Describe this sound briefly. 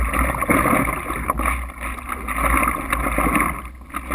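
Water sloshing and splashing against a stand-up paddleboard under paddle strokes, picked up close by a camera on the board's nose. The noise swells and falls irregularly, over a steady low rumble.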